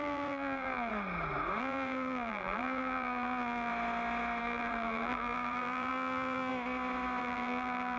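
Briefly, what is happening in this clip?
High-revving sport motorcycle engine heard from its own onboard camera, running hard at a high pitch that climbs and sags with the throttle.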